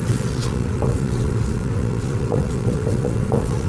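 Dry-erase marker writing on a whiteboard, with short scratchy strokes and a few light ticks. It follows a last few swipes of the eraser near the start, over a steady low hum.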